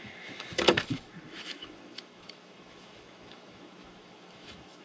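Skil 12-volt auto hammer and roofing nail knocking against a wooden board: a short cluster of sharp knocks about a second in, then a few light ticks.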